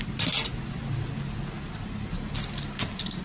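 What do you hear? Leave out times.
Scattered small clicks and rustles of plastic-bag strips and a small tool being handled.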